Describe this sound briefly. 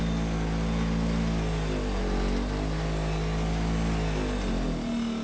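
Bench grinder running with a wire wheel scratching the chrome off a steel motorcycle handlebar: a steady motor hum under a scratchy hiss, roughening the chrome so paint will stick.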